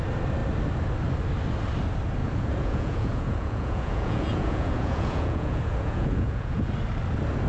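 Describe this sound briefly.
Wind rushing steadily over a motorcycle-mounted action camera's microphone while riding, with the motorcycle's engine and road and traffic noise underneath.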